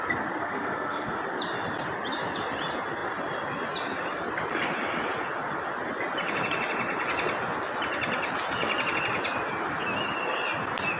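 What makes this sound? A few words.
bird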